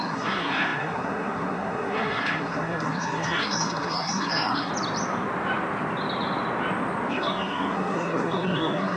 Love Ln, Penryn, UK - Raven and early morning sounds in the Graveyard in Love Lane
A recording made across the valley from the main road into Falmouth from Penryn, so hence road noise in the background but recorded in a graveyard that led down to the estuary. There are the sounds of some captive geese and hens along with Wrens, Robins Rooks and rather nicely a Raven, who came and sat in a tree just to the left and above my microphones. Sony M10 with two Sennheiser ME62 Omni mics with an Olsen Wing.
21 March 2018